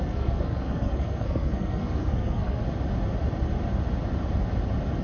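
Steady road and engine noise inside the cabin of a car moving at highway speed: a constant low rumble.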